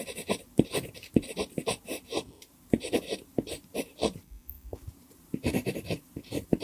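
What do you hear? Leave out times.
Pentel PG5 mechanical pencil with a mumpingo (African blackwood) wood barrel writing Korean script on lined paper. The lead makes quick, scratchy strokes.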